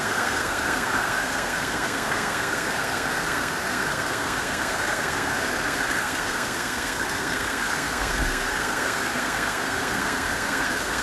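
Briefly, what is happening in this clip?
Heavy monsoon rain pouring steadily.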